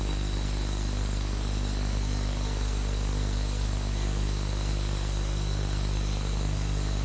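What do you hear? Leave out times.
Steady electrical hum and hiss with faint high whistle tones, unchanging throughout: the background noise of a silent film transfer, with no sound from the scene itself.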